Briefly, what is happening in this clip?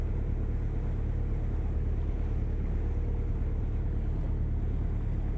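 Boat's engine running steadily underway: an even low rumble with a faint steady hum, and wind on the microphone.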